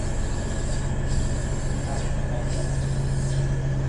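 Steady low hum of a feeder train standing at the platform with its doors open, with a fainter high whine above it.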